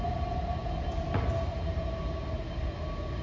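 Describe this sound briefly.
Washington Metro subway train in an underground station.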